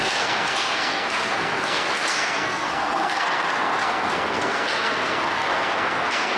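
Ice hockey play: skates scraping the ice, with repeated sharp knocks and thuds of sticks and puck against the boards.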